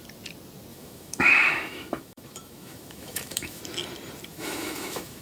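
Close-miked drinking sounds from a glass: a few small swallowing clicks, then a loud breathy exhale about a second in. Light clicks and a softer rustle follow near the end.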